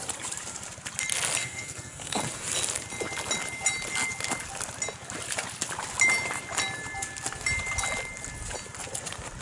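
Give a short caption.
Nguni cattle wading into the shallow edge of a lake to drink: scattered knocks and splashes of hooves in the water.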